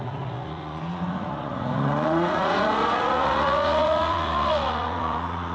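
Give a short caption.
Ferrari sports cars accelerating hard one after another, each engine note climbing in pitch through the gears and dropping back briefly at each upshift.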